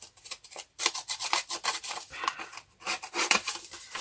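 A small handheld edge-distressing tool scraping along an edge in quick repeated strokes to rough it up, sparse at first and then faster from about a second in.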